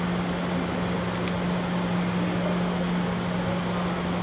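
E001-series TRAIN SUITE Shiki-shima standing at the platform, its onboard equipment humming steadily with one low, constant tone over an even whir like fans or air-conditioning.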